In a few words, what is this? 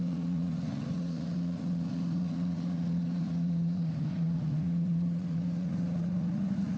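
truck engine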